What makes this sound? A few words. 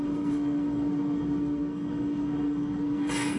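air fryer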